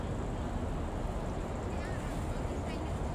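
Steady, loud outdoor city rumble of traffic noise, with faint voices in it near the middle.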